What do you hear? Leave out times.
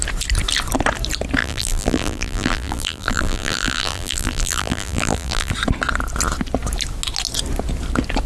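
Close-miked chewing of pudding with chewy coconut jelly pieces: a steady, irregular run of wet mouth clicks and smacks.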